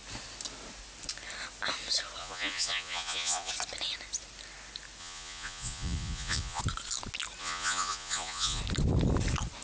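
Close-miked mouth sounds of someone eating candy: scattered wet mouth clicks, then biting and chewing from about five and a half seconds in. Deep muffled thumps around eight and a half seconds in are the loudest part.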